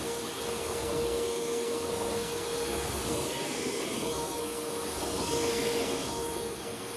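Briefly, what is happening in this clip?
Hoover WindTunnel upright vacuum cleaner running with a steady motor hum and a mid-pitched whine as it is pushed back and forth over thick carpet.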